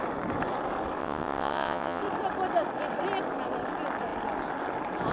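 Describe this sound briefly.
Steady rushing noise of a bicycle ride, wind on the microphone and rolling tyres.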